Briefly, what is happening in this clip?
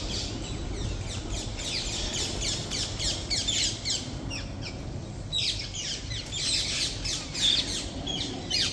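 A flock of green parakeets calling.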